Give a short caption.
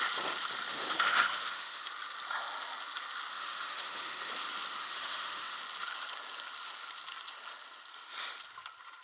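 Kona Cindercone mountain bike rolling fast down a wet gravel track: tyres crunching and spraying grit, the frame rattling, with wind rushing over the head-mounted camera's microphone.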